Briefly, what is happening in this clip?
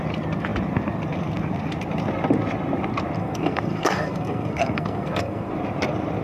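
Fishing net being hauled by hand out of the sea over the side of a wooden outrigger boat: water splashing and dripping off the mesh, with a few sharp knocks against the hull, over a steady rumble of wind and water.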